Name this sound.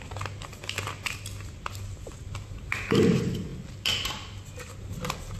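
candy wrapper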